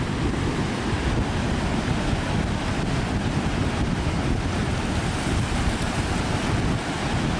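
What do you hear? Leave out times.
Stormy Baltic surf breaking on a sandy shore: a steady rush of waves, with strong wind buffeting the microphone.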